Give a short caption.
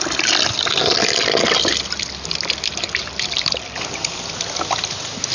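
Water splashing and dripping as tender Mangalore cucumbers are rubbed clean by hand in a bucket of water, with water draining off a woven bamboo basket.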